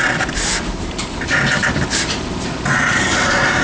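Felt tip of a Sharpie fine-point marker drawing on paper: squeaky, scratchy strokes, a few short ones and a longer one near the end.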